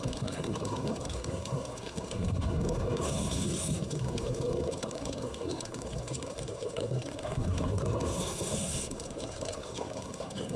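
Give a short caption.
Scuba diver breathing through a regulator underwater.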